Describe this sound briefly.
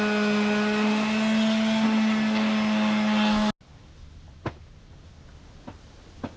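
Handheld corded electric sander running steadily against a longhorn steer's horn, a constant motor whine.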